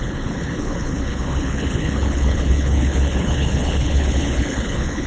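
Eggs and oyster mushrooms frying in oil in a pan: a steady sizzle with a low rumble underneath.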